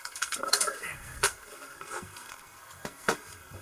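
Aluminum rectangular-tube drive-assembly parts knocking and clinking as they are handled and set against a wooden workbench, a handful of separate knocks with the loudest about one and a half seconds in.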